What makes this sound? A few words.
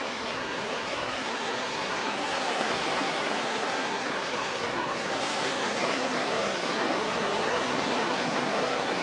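surf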